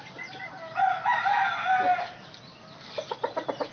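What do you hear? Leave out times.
Roosters crowing again and again, about six crows in all.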